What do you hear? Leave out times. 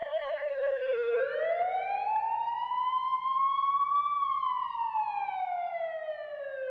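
Emergency vehicle siren in a slow wail.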